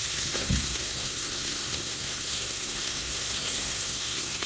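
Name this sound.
sizzling steak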